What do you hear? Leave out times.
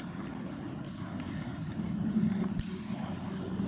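Steady low hum filling a table tennis hall, with scattered sharp clicks of ping-pong balls struck and bouncing in play at nearby tables.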